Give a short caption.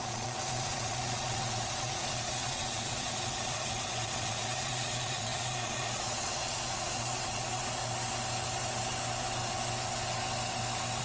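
Belt sander running steadily with a block of hickory pressed against the abrasive belt, grinding the wood into fine sanding dust.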